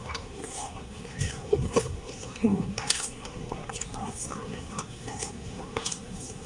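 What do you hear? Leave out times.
A person chewing and smacking while eating rice and prawn curry by hand: soft, irregular wet mouth clicks.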